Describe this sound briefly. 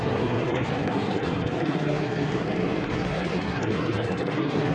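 2012 Yamaha Jupiter Z 115cc single-cylinder four-stroke underbone engine running steadily under way, heard from the bike with road and wind noise.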